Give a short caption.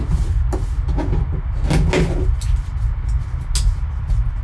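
Cardboard card box handled and set down on a table: a series of separate knocks and thumps.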